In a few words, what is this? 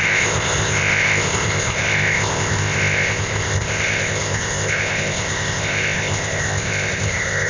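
frog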